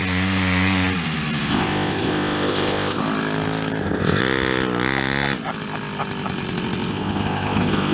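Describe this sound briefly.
Chrysler Sno-Runner's small two-stroke engine running steady and getting louder as the machine comes closer.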